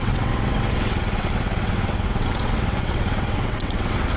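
Motorcycle engine running at low speed on a rough dirt track, with a few sharp ticks near the end.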